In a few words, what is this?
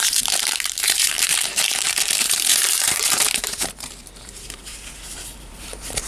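card pack wrapper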